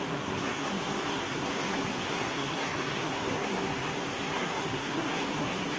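River water rushing steadily over a rock ledge in small rapids.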